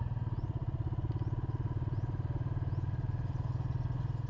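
Small motorcycle engine running at a steady low speed, its rapid firing pulse heard close up. It drops away at the very end.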